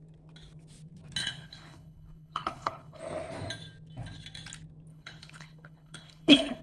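Soaked tamarind squeezed and mashed by hand in a small steel pot: soft wet squishing with scattered clinks and taps of fingers against the steel, and two louder knocks near the end.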